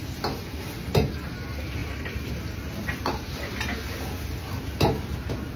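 Beaten egg sizzling in a hot steel wok while a metal ladle stirs it, scraping and knocking against the wok several times, loudest about a second in and again about five seconds in.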